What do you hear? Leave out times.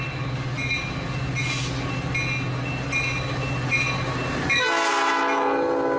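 A grade-crossing bell rings steadily while a diesel locomotive approaches.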